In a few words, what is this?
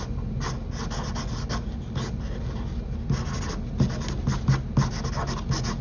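pencil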